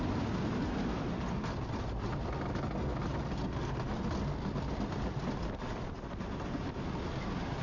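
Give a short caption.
Wooden roller coaster train running along the track in its final stretch: a continuous loud rumble of the wheels with frequent rattling clacks from the wooden track.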